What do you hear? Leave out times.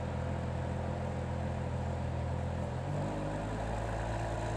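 Ferrari 599 GTO's 6.0-litre V12 running at low revs with a steady note.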